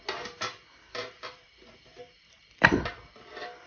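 Metal cookware clanking: a utensil knocking against a pan about six times, with a faint ringing after some strokes and the loudest knock about three seconds in.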